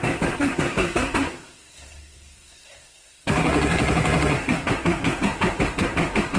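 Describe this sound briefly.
Sony HT-A9 wireless speakers playing their Sound Field Optimization measurement signal, a rapid train of pulses, as the system calibrates itself to the room.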